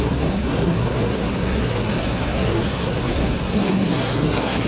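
Truck engine idling with a steady low hum.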